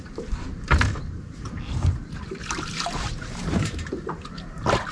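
Scattered knocks, clicks and rustling of things being handled, the sharpest about a second in and near the end.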